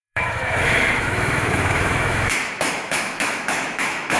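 A loud rumbling noise for about two seconds, then a rapid series of about eight sharp shots from a pistol, roughly four a second.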